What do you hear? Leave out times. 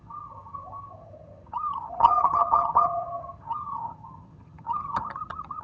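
Zebra dove (perkutut) cooing: runs of quick pulsed coos.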